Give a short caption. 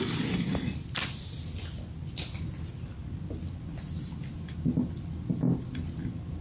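Plastic food pouch crinkling and tearing as it is opened and the jerky pulled out.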